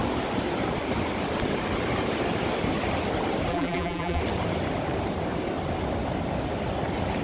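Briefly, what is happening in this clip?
Rocky mountain brook rushing over boulders, a steady wash of water noise.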